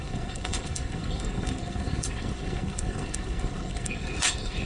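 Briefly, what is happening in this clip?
Bonfire crackling over a steady low rush, with four sharp pops from the burning logs. A bird sings five short descending trills now and then.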